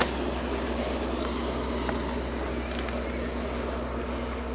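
Steady low drone of a passing canal boat's engine.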